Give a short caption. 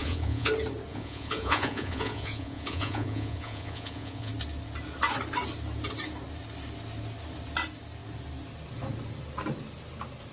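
Food frying in a pan with a light sizzle, as a metal spatula stirs and knocks against the pan in scattered sharp clicks.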